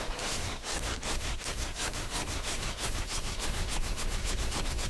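Fast, rhythmic ASMR scratching on the microphone: several rough strokes a second, each a short hissing scrape over a low rumble of the mic being handled. It starts abruptly and holds steady.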